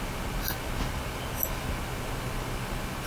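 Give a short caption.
Computer mouse clicking, single sharp clicks at irregular intervals, about a dozen over the stretch, over a faint steady room tone.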